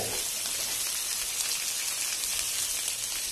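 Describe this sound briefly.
Sliced okra and garlic sizzling in hot oil in a wok, stirred with a spatula.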